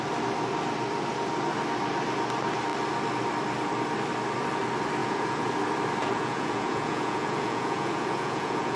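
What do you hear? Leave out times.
Portable room air conditioner with its casing removed, running steadily after being switched on: an even whirring with a constant high tone over a lower hum.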